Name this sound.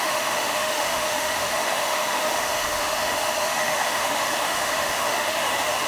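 hair dryer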